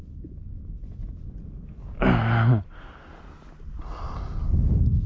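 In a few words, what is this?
sigh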